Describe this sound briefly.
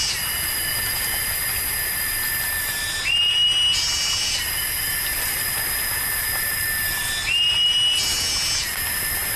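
Cicada calling.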